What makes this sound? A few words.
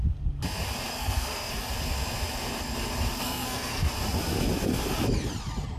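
pressure washer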